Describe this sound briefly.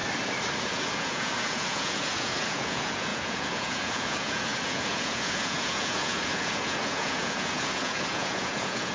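Freight train of open gondola wagons rolling past close by: a loud, steady noise of steel wheels running on the rails, with a faint thin high whine running through it.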